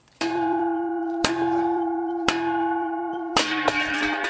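A large metal diesel exhaust tip being knocked loose with a hammer: about five blows roughly a second apart, each setting the tube ringing like a bell. The pitch of the ringing drops slightly near the end as the tip comes free, dented by the blows.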